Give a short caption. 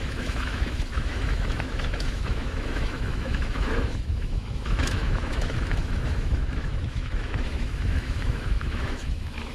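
Mountain bike riding fast down a dirt flow trail: wind buffeting the action camera's microphone over the steady rumble of tyres and bike on the ground.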